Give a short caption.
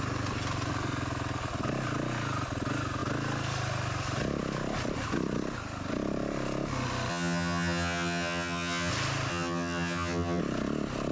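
Yamaha WR450F dirt bike's single-cylinder four-stroke engine being ridden, its pitch rising and falling with the throttle, with scattered knocks and clatter from the bike on rough ground.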